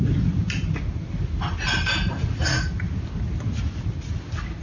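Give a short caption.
Soft rustles and light taps from hands and a nylon puffer jacket as a signer fingerspells, several brief scratchy swishes.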